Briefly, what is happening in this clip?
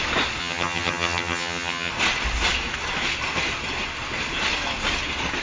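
Passenger train running, heard from on board: a steady rumble with irregular clacks of the wheels over rail joints.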